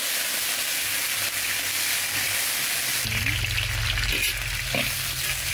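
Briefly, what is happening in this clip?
Garlic, red chillies and lemongrass sizzling in hot oil in a steel wok, stirred with a metal ladle.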